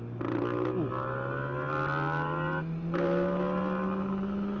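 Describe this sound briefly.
Motorcycle engines accelerating on the road.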